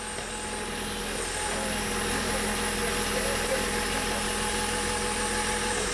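Backhoe loader's diesel engine running steadily at idle.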